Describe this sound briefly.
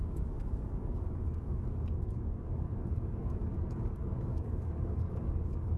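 BMW M3 on track, heard from inside the cabin.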